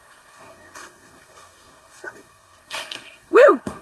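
A loud, short exclamation from a person, its pitch rising then falling like an 'ooh!' or 'whoo!', about three and a half seconds in. It follows a few quiet seconds with a faint click about a second in.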